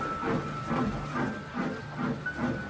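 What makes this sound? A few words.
steam locomotive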